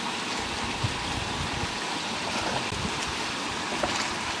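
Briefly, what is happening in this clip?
Water gushing and splashing steadily over a bamboo-slat fish trap as the catch slides onto the slats.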